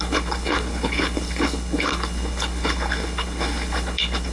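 Close-up chewing of a mouthful of hot, skinless air-fried chicken drumstick: soft, irregular wet mouth clicks and smacks, with one sharper click about four seconds in.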